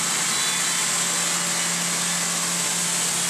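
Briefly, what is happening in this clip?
Abplanalp TFG grinder running, wet-grinding small aircraft brake pads to thickness: a steady motor hum under an even grinding and coolant hiss.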